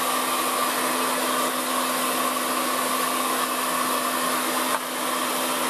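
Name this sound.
hair dryer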